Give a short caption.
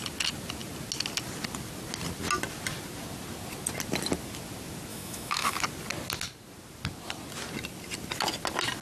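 Plastic Lego bricks being handled and pressed together: irregular sharp clicks of plastic on plastic, with some rustling between them.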